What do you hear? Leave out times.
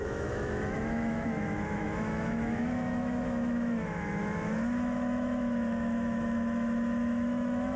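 FPV freestyle quadcopter's brushless motors and propellers whining steadily.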